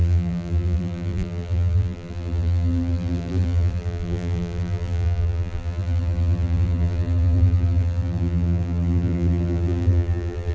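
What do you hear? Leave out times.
Inside an ADL Enviro400 MMC double-decker bus on the move: steady engine and driveline rumble.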